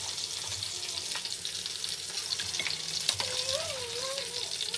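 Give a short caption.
Chicken pieces frying in hot oil in a nonstick skillet: a steady sizzle, with the scrape and clink of a metal slotted spoon turning the pieces.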